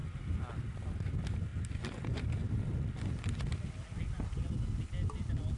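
Open-air cricket ground ambience: faint distant voices over a steady low rumble, with a few light clicks.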